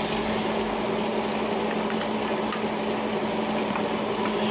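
A steady hum with an even hiss, and a few faint clicks.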